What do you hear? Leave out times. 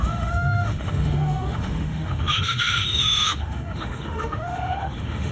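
Chickens clucking and a rooster crowing, with a steady low background rumble.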